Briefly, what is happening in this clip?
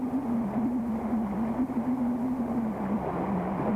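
Small motorboat under way, its outboard engine running steadily with water rushing and splashing along the hull.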